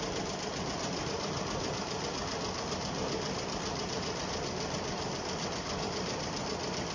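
Richpeace multi-head computerized embroidery machine stitching, its needles running at a steady, fast rhythm without pause.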